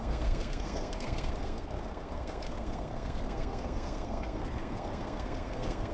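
Bicycle rolling over a brick-paved street: a steady rumble of tyres and frame with small rattles, mixed with wind noise on the microphone.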